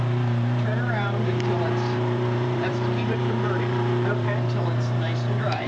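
Motor of a wild rice parcher running, driving the slow-turning stirring paddles, with a steady low hum.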